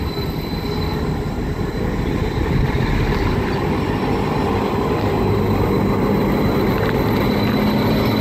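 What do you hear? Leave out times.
A train approaching along the track, its rumble growing steadily louder, with one short sharp click late on.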